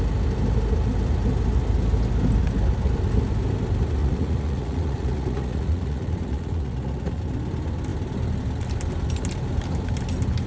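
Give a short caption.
Off-road buggy engine running steadily while driving.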